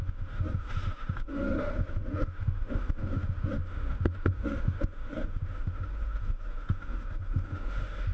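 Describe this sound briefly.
Off-road motorcycle engine running hard and revving up and down as the throttle opens and closes, with rattling from the bike and a heavy low rumble of wind on the microphone.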